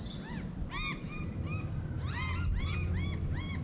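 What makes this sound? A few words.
bird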